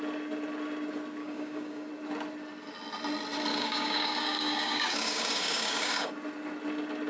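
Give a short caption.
Pillar drill starting up and running with a steady hum while an 8 mm twist bit drills a starting hole through a sheet-metal panel.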